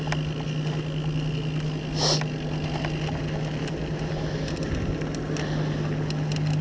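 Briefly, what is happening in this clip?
Mountain bike rolling fast down a dirt and gravel trail: rough tyre noise and scattered rattling clicks from the bike over a steady low hum.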